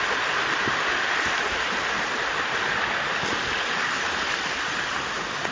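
Mountain stream running over rocks, a steady rush of water.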